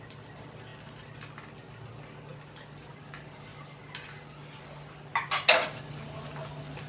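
Metal spoon clinking and scraping against the side of a metal pot of frying oil, with a quick cluster of louder knocks about five seconds in. Underneath, the oil sizzles faintly over a steady low hum.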